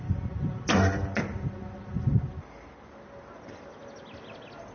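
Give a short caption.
Two shots from a recurve bow. Each is a sharp slap of the string on release, with a brief ringing hum from the string and limbs.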